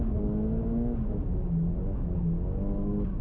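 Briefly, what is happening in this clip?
Nissan Silvia S15's engine heard from inside the cabin, revving up and down over and over as the car is driven around the track.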